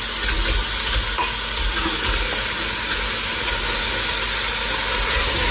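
Fresh prawns sizzling in a hot, dry pot with no oil, stirred with a wooden spatula: a steady hiss with one light tap about one and a half seconds in.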